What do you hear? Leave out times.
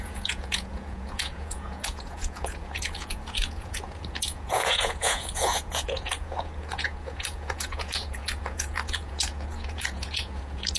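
Chewing and biting into peeled shellfish meat in garlic butter sauce, with many small mouth clicks and a few louder bursts.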